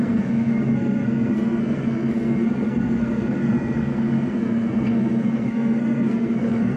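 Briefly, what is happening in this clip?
A bench fan motor running with a steady pitched hum.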